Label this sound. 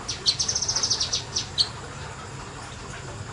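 songbird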